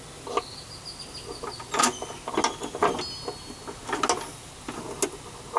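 Metal brake line being bent by hand: irregular clicks, taps and scrapes as the tube shifts and knocks against the car's underside, the sharpest tap about two seconds in.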